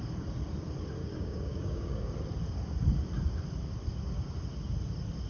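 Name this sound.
rooster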